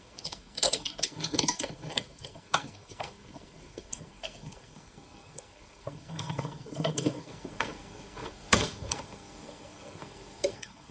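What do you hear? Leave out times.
Scattered light clicks and taps of small metal parts and an Allen key being handled.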